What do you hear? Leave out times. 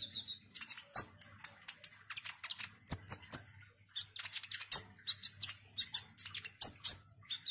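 Caged male kolibri ninja (purple-throated sunbird) singing: a fast, varied run of high chirps, trills and short whistles in quick bursts.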